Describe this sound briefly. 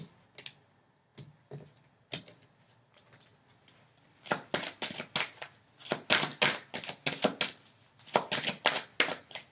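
A deck of oracle cards being shuffled by hand: a few lone taps.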